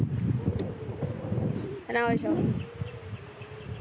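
A wavering low buzz, like an insect flying close to the microphone, with one short vocal sound a little after two seconds in.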